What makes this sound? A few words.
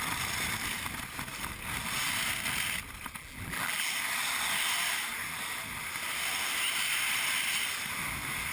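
wind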